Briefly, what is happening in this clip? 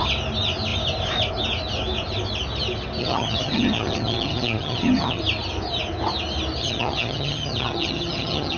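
Domestic chickens calling: many short cheeps and clucks overlap continuously over a low rumble.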